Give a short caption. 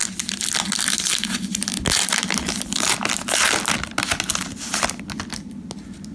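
Cellophane wrapper of a basketball card cello pack being torn open and crinkled. It starts as light rustling.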